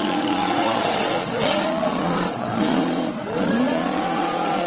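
Monster truck engine revving, its pitch dropping and climbing back up several times.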